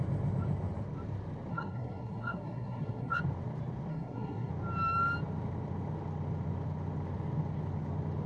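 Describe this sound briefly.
The Detroit Diesel Series 60 diesel of a 2002 MCI D4000 coach bus, heard from inside the bus, running under way with its pitch and level shifting several times.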